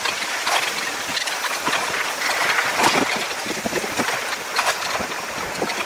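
Bicycle rolling fast over a bumpy dirt forest track: a steady rush of tyre noise with irregular rattles and knocks as the bike jolts over the ground.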